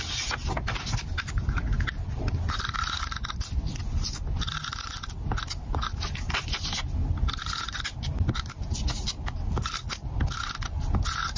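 Glue tape roller drawn along the edges of a sheet of paper, scraping and rubbing in a series of short strokes.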